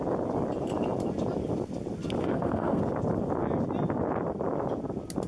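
Indistinct chatter of baseball spectators, many voices blending with no words standing out, with a few sharp clicks about two seconds in and again near the end.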